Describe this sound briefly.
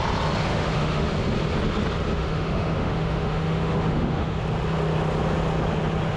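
Motorcycle engine running steadily at cruising speed with road and wind noise, heard from the moving bike, with other traffic around it.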